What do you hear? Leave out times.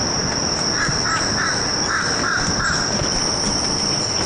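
Insects shrilling steadily at one high pitch in the woods.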